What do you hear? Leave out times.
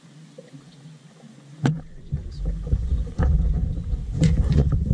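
A kayak angler grabbing his rod and reeling in a hooked fish.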